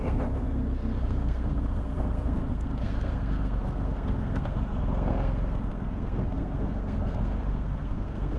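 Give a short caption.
Adventure motorcycle engine running while being ridden along an off-road trail, its pitch rising and falling with the throttle.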